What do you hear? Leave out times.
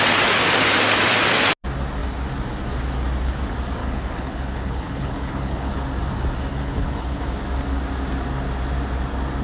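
Heavy rain falling on a wet road.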